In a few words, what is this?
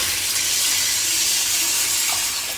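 pouring water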